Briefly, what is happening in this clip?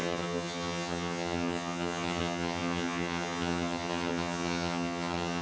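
R32 subway train departing.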